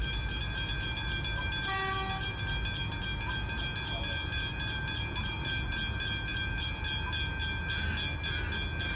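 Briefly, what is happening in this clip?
Level crossing bells ringing rapidly and without a break.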